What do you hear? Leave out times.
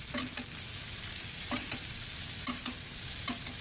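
Two New York strip steaks sizzling in garlic butter in a stainless-steel skillet. A metal spoon clinks against the pan over and over as the butter is basted over the steaks.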